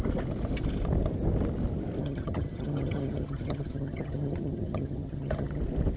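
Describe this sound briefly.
Wind buffeting the microphone over water slapping against a small aluminium boat's hull, with a few scattered light clicks.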